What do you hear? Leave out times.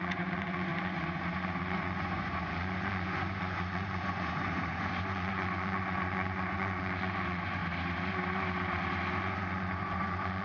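Homemade quadcopter's four Turnigy 2217 1050 kV brushless outrunner motors spinning 10-inch props in flight, a loud, steady buzz heard close up from the camera on the craft.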